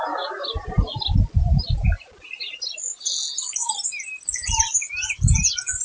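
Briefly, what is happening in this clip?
Small finches chirping and twittering in short bursts, with short low rumbles now and then.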